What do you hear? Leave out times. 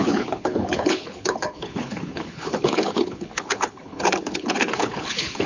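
Hands rummaging through a bin of mixed secondhand goods: repeated clatter, knocks and rustling of plastic packaging and hard objects being pushed aside.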